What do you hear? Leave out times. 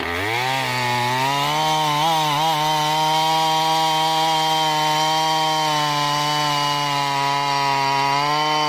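Husqvarna two-stroke chainsaw revving up and cutting through a dry oak log at a steady high pitch.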